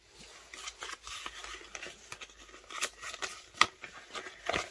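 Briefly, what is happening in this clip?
Paper banknotes and a veg-tan leather wallet being handled, as a folded wad of notes is worked into the wallet: crisp rustling and crinkling.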